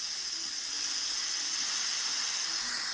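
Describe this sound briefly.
Air hissing in through the valve of a vacuum chamber as it is slowly let back up to atmospheric pressure, growing louder in steps.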